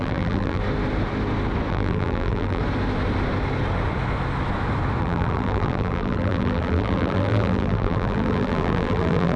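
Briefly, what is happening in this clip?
BMW F800GS parallel-twin motorcycle engine, fitted with an aftermarket exhaust, pulling under way.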